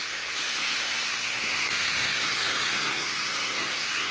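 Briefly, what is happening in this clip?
Lego electric trains running on plastic track: a steady motor whir and wheel rattle that swells and fades as the trains move about.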